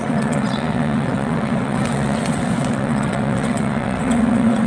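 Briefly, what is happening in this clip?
Steady low drone of a running engine in the background, with faint light metallic clicks as bolts are fitted by hand into a Kubota L2201 front-axle bearing housing.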